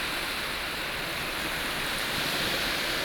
新月沙灣, Zhubei City - High tide time
Beach, Waves, High tide time, Binaural recordings, Sony PCM D100+ Soundman OKM II
21 September, ~10:00